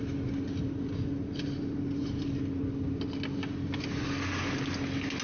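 Small paper slips being handled and unfolded: faint crinkling and light clicks, growing into a soft rustle about three and a half seconds in, with a few sharp clicks near the end. A steady low hum of the car cabin runs underneath.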